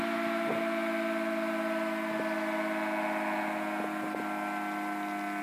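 Two-headed electromechanical siren on a pole sounding a steady test tone: a held chord of several notes whose pitch sags slightly lower.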